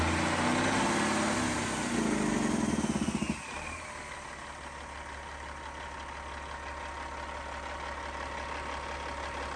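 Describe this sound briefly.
Caterpillar 3406E inline-six turbo diesel running at raised speed, its pitch stepping up and down.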